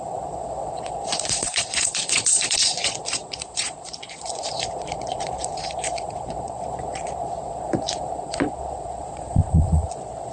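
Glossy slime being pulled and stretched by hand, giving a quick run of sticky crackling clicks and pops from about a second and a half to three seconds in, then scattered single clicks. A short low thump near the end.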